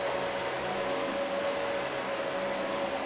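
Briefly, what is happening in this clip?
Dyson DC04 Absolute Plus upright vacuum cleaner running steadily as it is pushed over carpet: a constant rushing motor noise with a steady whine.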